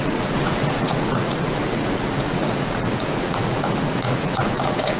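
Scattered small clicks and taps of a precision screwdriver working the screws in a plastic Bluetooth speaker's front, then of the casing being handled, with a quick run of sharper clicks in the middle. A steady hiss lies underneath.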